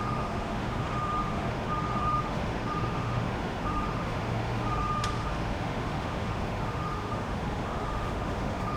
Oakland, CA, USA - The Empty Pond